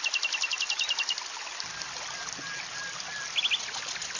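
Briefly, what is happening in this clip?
Small stream trickling and splashing over rocks in a low cascade, a steady rush of water.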